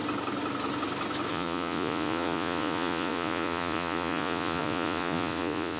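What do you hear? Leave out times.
Engine idling steadily, an even hum with a constant low tone.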